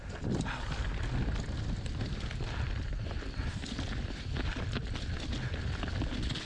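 Wind buffeting the microphone over the rumble of mountain bike tyres on rough dirt trail at speed, with frequent sharp clatters as the bike rattles over bumps.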